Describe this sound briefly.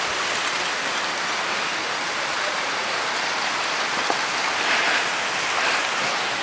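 Steady outdoor background hiss with no clear single source.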